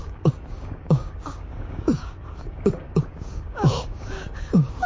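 A woman sobbing: short, catching sobs that fall in pitch, roughly one every half second, breaking into two longer falling wails near the end.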